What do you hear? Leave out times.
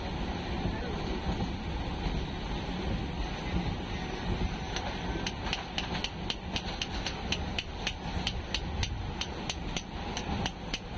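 Jhalmuri vendor's steel mixing tumbler being shaken to toss puffed rice with spices.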